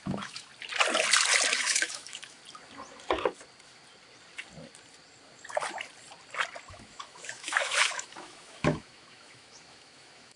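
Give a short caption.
Water splashing and sloshing in irregular bursts, with a few sharp knocks in between.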